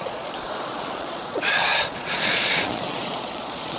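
A man breathing hard in a rush between about one and a half and three seconds in, straining against a sea-fishing rod snagged on the rocky bottom. A steady hiss of wind and sea runs underneath.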